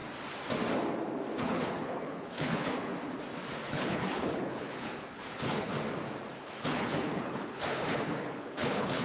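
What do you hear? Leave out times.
A plastic bag swung and slapped again and again against paper on the floor, its plastic crinkling and rustling, with dull thumps where it lands.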